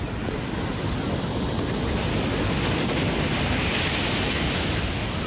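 Small sea waves breaking and washing onto a shingle beach, the wash swelling and easing about halfway through, with wind on the microphone.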